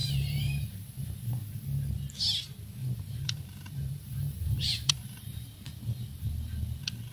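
Kitten giving three short, high-pitched mews during rough play-fighting with another kitten, with a few faint clicks between them over a low rumble.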